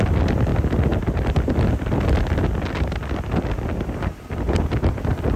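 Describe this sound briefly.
Wind buffeting the microphone on a moving boat, loud and gusty.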